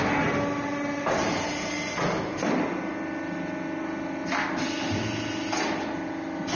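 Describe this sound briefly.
Hydraulic silage corn packing machine running: a steady machine hum from its motors and pump, with repeated metallic clanks and short hissing bursts as it cycles through packing bales.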